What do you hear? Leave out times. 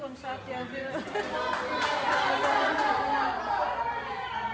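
Several people talking over one another at once.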